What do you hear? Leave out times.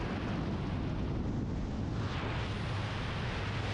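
Loud, steady rush of freefall wind buffeting the camera's microphone during wingsuit flight.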